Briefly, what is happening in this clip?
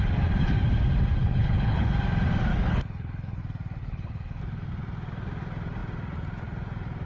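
A motorcycle engine running steadily, with heavy wind rumble on the microphone.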